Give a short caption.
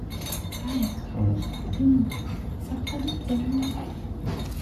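Scattered light clinks, like glass or tableware being handled, with faint low voices in the background.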